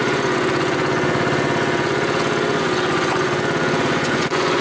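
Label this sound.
small engine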